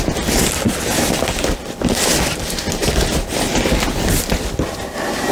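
Burlap sack rustling and dragging as it is pulled up off a stack of cardboard parcels, with small knocks and scrapes from the boxes.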